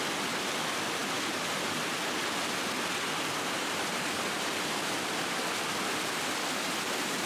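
Stream water at a lake outlet rushing through a log jam and over a small waterfall: a loud, steady, even rush.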